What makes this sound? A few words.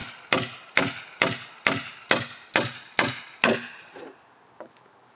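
hammer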